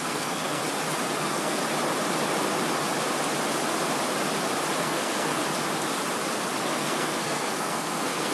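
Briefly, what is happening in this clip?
Heavy tropical downpour: a steady, even rush of rain.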